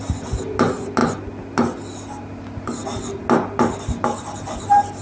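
Marker pen writing on a whiteboard: about a dozen short, irregular scratchy strokes, with a brief faint squeak about four and a half seconds in.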